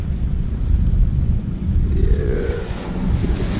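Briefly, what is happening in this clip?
Wind buffeting the camera's microphone: a heavy, gusting low rumble.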